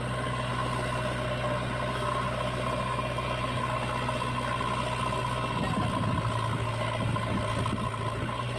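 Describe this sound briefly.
Diesel engine of a JCB 3DX backhoe loader running steadily while working to pull a stuck, loaded tractor trolley.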